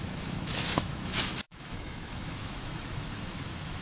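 Steady insect chorus in the grass, a continuous high hiss. About halfway through, the sound drops out for a split second and a brief loud bump follows.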